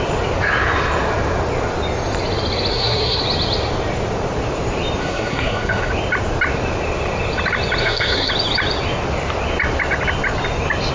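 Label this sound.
turkey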